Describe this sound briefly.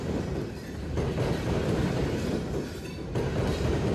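Freight train's covered hopper cars rolling past, steel wheels clattering on the rails.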